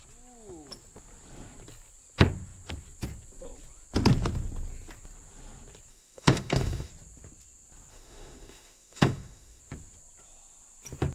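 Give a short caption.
BMX bike riding ramps: tyres rolling over the ramp surface.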